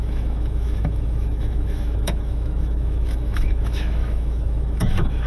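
Low steady rumble with a few light clicks of handling on a rifle-mounted camera, and one short, louder thump about five seconds in.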